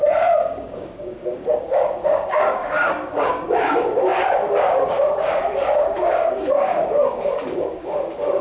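Chimpanzee calling: a long rapid series of loud, pitched calls, about three a second.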